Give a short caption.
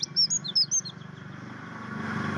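White-eye (pleci, buxtomi type) singing.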